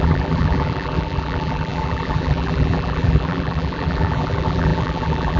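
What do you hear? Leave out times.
Traffic on a flooded city road: a steady rush of vehicles and water.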